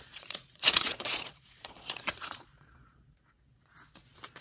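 Paper instruction sheets and nylon tent fabric rustling and crinkling as they are handled, in a few short bursts with the loudest about a second in and a brief lull past the middle.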